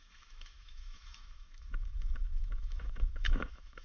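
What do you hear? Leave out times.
Leaves and branches rustling and scraping against the body and the camera as a person pushes on foot through dense brush, with irregular twig crackles throughout.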